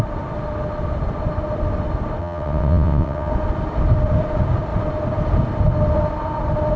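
Wind buffeting the microphone of a handlebar-mounted camera on an Ariel Rider Kepler e-bike riding at steady speed, with a steady whine from the bike's electric hub motor.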